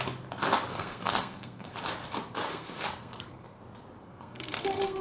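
Baking paper crinkling and rustling in irregular bursts as it is peeled off a baked cake. A steady held note comes in about five seconds in.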